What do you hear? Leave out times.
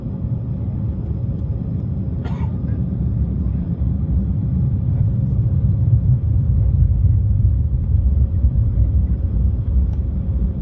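Inside the cabin of a jet airliner taxiing onto the runway.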